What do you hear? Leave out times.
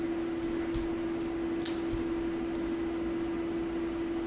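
Steady electrical hum and hiss of the recording setup, with about four faint computer-mouse clicks spread through it.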